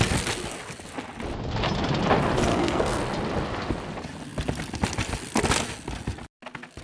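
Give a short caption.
Downhill mountain bike ridden hard on a dry dirt trail: tyres skidding and crunching through loose dirt and spraying it, with a rattle of sharp clicks and knocks from the bike. The sound swells and drops abruptly several times.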